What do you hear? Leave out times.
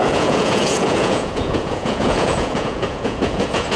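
Electric train going by with its VVVF inverter whine rising in pitch as it picks up speed, and its wheels clattering over rail joints.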